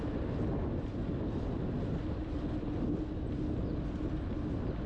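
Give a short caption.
Fixed-gear bicycle riding along a city street: steady road and wind noise on the camera.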